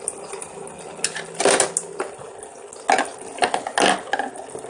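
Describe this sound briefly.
A toy play sink's faucet running a steady stream of water into its plastic basin while plastic dishes are rinsed under it, with a few sharp clatters of plastic dishware.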